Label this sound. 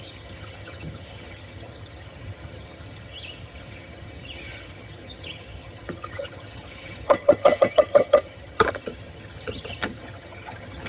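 water pouring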